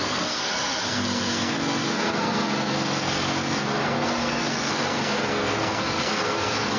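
Grinding head of a PNMD-1400 blade sharpening machine running, its grinding wheel grinding the edge of a straight plastic-crusher knife: a steady grinding hiss over the motor's hum.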